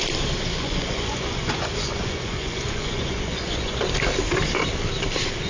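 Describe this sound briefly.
Chunks of eel tipped from a leaf into a clay pot of hot water.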